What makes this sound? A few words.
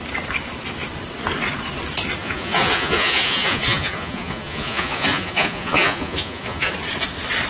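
clicks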